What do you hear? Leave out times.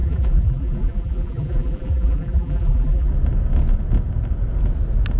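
Car driving, heard from inside the cabin: a steady low rumble of engine and road noise.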